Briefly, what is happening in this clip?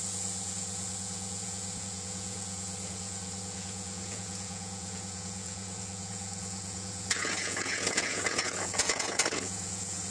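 Hot oil sizzling and crackling in an aluminium pan, loudest in two spells.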